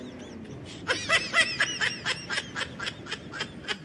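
High-pitched laughter: a rapid string of short 'he-he-he' bursts, about five or six a second, starting about a second in and stopping near the end.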